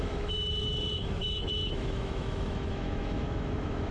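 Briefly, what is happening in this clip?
Motorcycle running at riding speed, with steady engine and road noise throughout.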